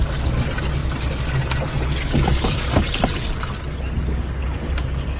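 Water lapping and splashing over a steady low rumble, with a few light clicks about two seconds in.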